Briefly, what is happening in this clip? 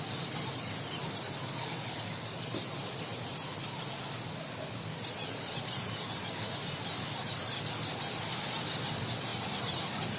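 A roosting colony of bats squeaking and chittering all at once, a continuous high-pitched mass of calls.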